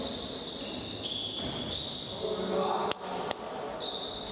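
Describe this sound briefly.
Basketball game in a gym: a basketball bouncing on the wooden floor.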